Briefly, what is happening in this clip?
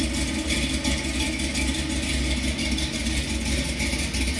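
1969 Plymouth Road Runner's V8 engine idling steadily, with a deep rumble from the exhaust.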